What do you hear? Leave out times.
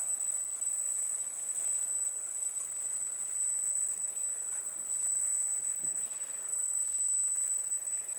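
Dynamic CO2 laser marking machine cutting a pattern into paper card: a steady high-pitched whine over a hiss of air from the fume extraction hose held over the cut.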